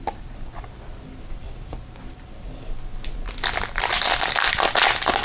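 A foil trading card pack wrapper being torn open and crinkled, loud and rustling from about three and a half seconds in, after a few faint clicks.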